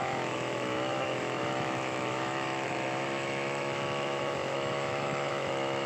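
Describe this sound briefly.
Two-stroke chainsaw running at a steady high speed.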